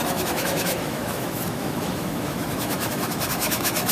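Paintbrush rubbing oil paint onto canvas in quick, scratchy strokes, heaviest in the first second and again near the end.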